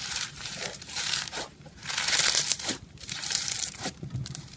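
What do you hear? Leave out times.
Foam-bead slime (floam) being squeezed, stretched and pressed by hand, giving dense crackling of many small clicks.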